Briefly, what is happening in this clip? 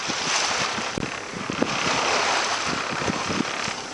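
Wind buffeting the microphone in uneven gusts, over a steady rush of sea water around a small boat.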